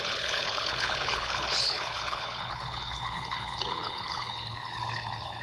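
Homemade balsa RC boat running at speed, its motor giving a steady high whine over the hiss of the propeller churning water, fading a little as the boat moves off.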